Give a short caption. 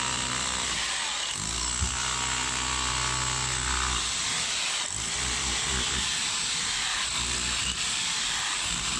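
Electric rotary hammer chiselling into an old, cracked concrete house foundation, running steadily.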